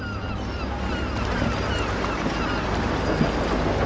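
A flock of gulls calling, many short downward-sliding cries overlapping and growing denser and louder, over a steady low rumble.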